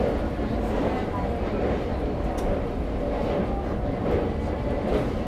Antwerpen, Belgique - Groenplaats metro station
A long walk into the Groenplaats metro station (it means the green square, but today nothing is green here !). Starting with an accordion player. After, some metros passing in the tunnel, with strong rasping, and at the end, a girl singing something I think it's Alela Diane, but I'm not quite sure (to be completed if you recognize !).
Antwerpen, Belgium